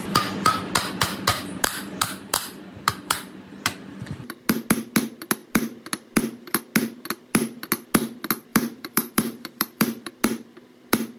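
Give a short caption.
Quick, even hammer taps on metal.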